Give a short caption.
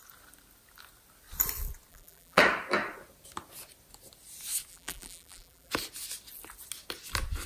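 Close-up handling sounds: a plastic spatula scraping and picking eyeshadow out of a makeup palette, with scattered clicks, scrapes and soft taps.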